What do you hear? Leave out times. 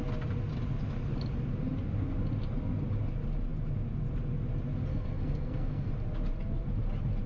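Cat 963K track loader's diesel engine running steadily under work.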